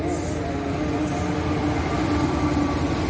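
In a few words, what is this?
train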